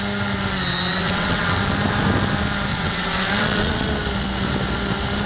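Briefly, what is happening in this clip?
The Q450 quadcopter's brushless motors and propellers whine steadily as heard from its onboard camera, the pitch wavering up and down with throttle.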